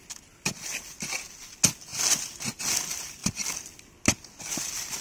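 A hand digging tool striking hard ground in several sharp blows, roughly one a second.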